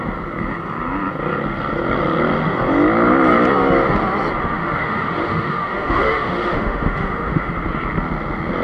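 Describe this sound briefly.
2014 Honda CRF250's single-cylinder four-stroke engine, heard close up from on board, revving hard under race riding, its pitch rising and falling continuously, with several louder surges.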